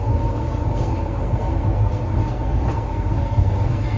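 Steady low rumble of a passenger sleeper coach running on the rails, heard from inside the car, with a faint steady high tone over it.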